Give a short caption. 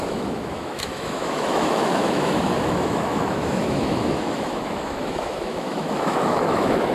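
Sea surf washing against a rocky shore with wind blowing across the microphone, swelling and easing a couple of times.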